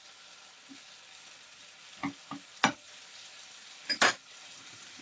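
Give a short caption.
Diced chicken sizzling quietly in a non-stick frying pan. A wooden spoon and metal tongs tap and knock against the pan a handful of times as the pieces are stirred and turned.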